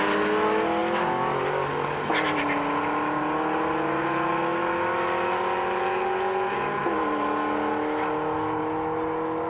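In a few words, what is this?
drag car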